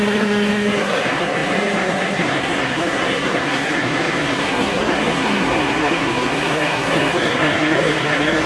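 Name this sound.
sawmill engine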